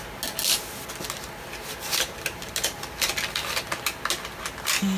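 Thin metal die-cutting dies (a nested set of layering square dies) clicking against each other and a clear plastic storage pocket crinkling as they are handled, with light scattered clicks, one sharper about half a second in, as a die is set down on a cutting mat.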